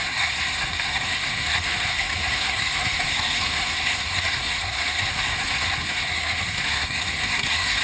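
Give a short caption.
Motorcycle engine running steadily at cruising speed, mixed with a constant rush of wind and road noise over the camera's microphone.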